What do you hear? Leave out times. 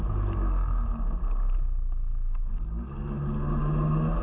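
Snowmobile engine running under way, heard from on the machine.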